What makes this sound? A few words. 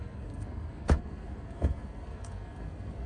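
car door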